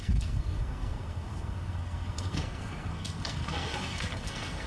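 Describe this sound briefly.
Swimming-pool water sloshing and splashing as a dog wades on the pool step and a man walks into the water.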